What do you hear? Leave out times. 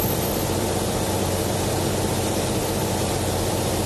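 Aircraft engines and airflow heard from inside the passenger cabin during the descent on approach: a steady, loud drone with a low hum and several even tones that holds without change.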